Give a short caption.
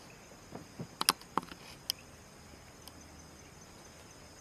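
Insects trilling steadily in a high, even buzz.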